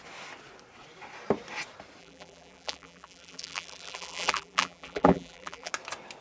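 A folding knife slitting plastic shrink-wrap on a cardboard backing, and the wrap crinkling as it is peeled away by hand. There are scattered clicks and a few sharp knocks, the loudest about five seconds in.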